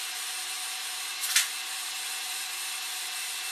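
Aerosol spray can of clear lacquer hissing steadily as it sprays a fine mist. One short sharp sound about one and a half seconds in.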